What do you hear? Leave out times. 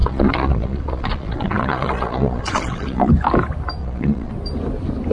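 Small waves slapping against a fishing kayak's hull, with wind on the microphone and scattered knocks and clicks.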